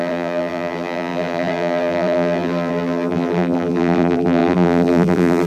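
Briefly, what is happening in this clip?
SBB InterCity push-pull train running past the platform, driving trailer leading and an Re 460 electric locomotive pushing at the rear.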